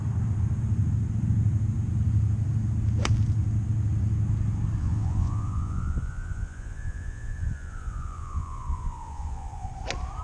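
Emergency vehicle siren wailing: starting about halfway through, it rises, falls slowly, then rises again near the end. A low rumble fills the first half, and a sharp click near the end is a golf club striking the ball off the tee.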